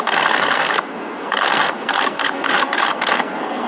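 Camera shutters firing in rapid bursts of continuous shooting: one burst lasting about a second, then a string of shorter bursts.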